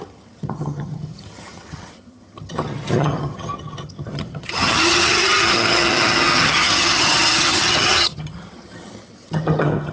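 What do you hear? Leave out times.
Cordless drill with a half-inch twist bit drilling down through a vise's mounting hole into the bench top. The motor whine dips in pitch again and again as the bit bites.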